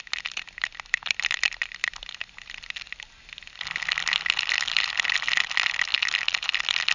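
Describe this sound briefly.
Victoria Falls spray falling like heavy rain.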